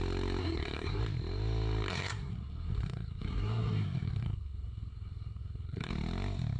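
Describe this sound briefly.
Enduro dirt bike engines revving in repeated short bursts over a steady idle, each rev rising and falling in pitch, as a bike is forced through thick brush. Scattered sharp clatters and scrapes from the bikes and the brush.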